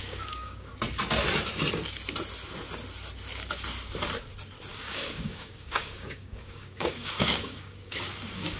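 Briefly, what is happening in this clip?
Irregular rough scraping and crunching strokes, one after another, with no steady tone: hands-on work with a gritty or crumpling material.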